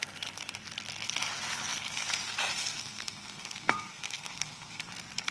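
Eggs frying in a skillet, a steady sizzle full of small crackles, as a spatula works in the pan. About three and a half seconds in there is a single sharp click with a short ring, the spatula knocking against the pan.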